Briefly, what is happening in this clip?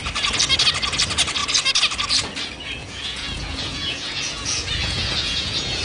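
Dense, loud chattering of many small caged finches together.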